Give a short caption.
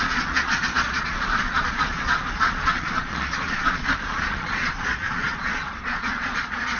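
A large flock of housed ducks quacking, many calls overlapping into a continuous din.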